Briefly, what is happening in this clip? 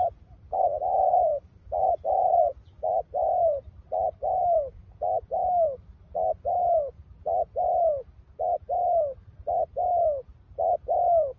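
Spotted dove cooing.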